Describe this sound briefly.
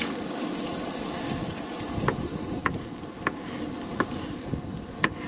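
Chef's knife chopping tomato and cucumber on a wooden cutting board.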